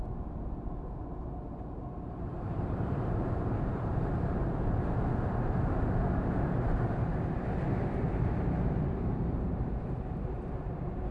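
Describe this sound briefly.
Ogasawara Maru ferry's machinery running as it comes in to the pier.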